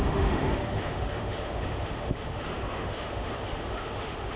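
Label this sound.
locomotive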